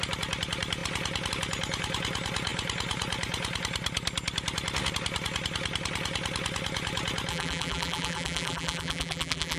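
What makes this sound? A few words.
diesel engine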